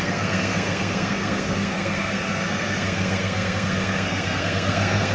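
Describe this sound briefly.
Heavy cargo truck's diesel engine running under load on a steep climb: a steady, low drone.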